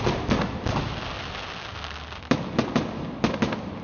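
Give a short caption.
Fireworks display: aerial shells firing and bursting in a fast, unbroken string of sharp bangs, with crackle and hiss filling the gaps between reports.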